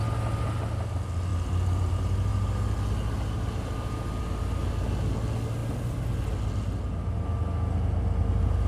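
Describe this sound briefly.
Heavy diesel engine of road-building earthmoving machinery running steadily.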